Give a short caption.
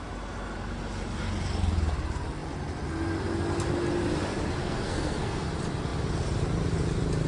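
Street traffic.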